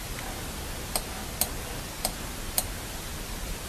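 About five faint computer-mouse clicks, spaced roughly half a second apart, over near silence while a map is zoomed in.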